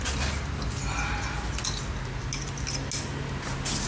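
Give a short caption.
Spark plug leads being fitted onto the plugs of a Mitsubishi Lancer engine by hand: rubbing and handling noise with a few sharp clicks.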